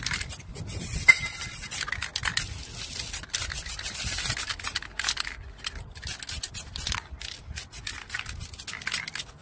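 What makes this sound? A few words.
spray can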